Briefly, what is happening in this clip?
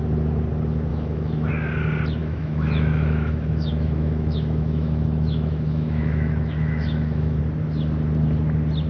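A steady low mechanical hum made of several even tones.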